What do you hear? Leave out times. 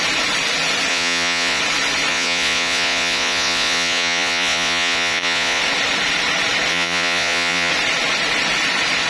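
Band sawmill running steadily, a constant machine whir with a hum of several fixed tones from the blade and its drive.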